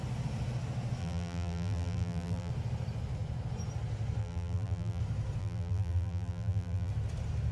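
Truck's diesel engine running steadily as it drives, a deep even drone heard from inside the cab.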